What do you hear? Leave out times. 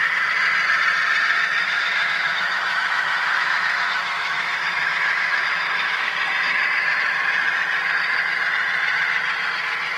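HO-scale model freight train rolling past, its metal wheels rattling and hissing on the rails.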